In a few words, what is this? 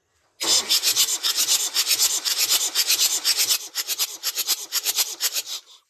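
engine cranking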